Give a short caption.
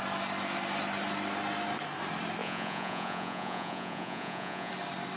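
A motor vehicle engine running steadily.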